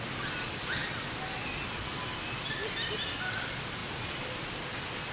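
Light rain falling steadily through forest foliage, with scattered short bird chirps, most of them in the first half.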